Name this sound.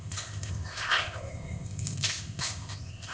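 packing tape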